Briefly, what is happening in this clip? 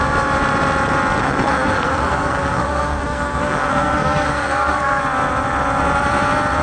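Walkera Scout X4 quadcopter's motors and propellers buzzing steadily in flight, as several whining tones that drift slightly up and down in pitch.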